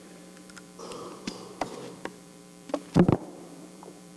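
A plastic water bottle handled close to a lapel microphone: faint crinkling and small clicks, then one sharp knock about three seconds in, over a steady electrical hum.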